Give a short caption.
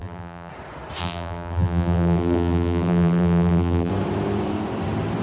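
Propane V10 engine of a 2019 Blue Bird Vision school bus idling steadily.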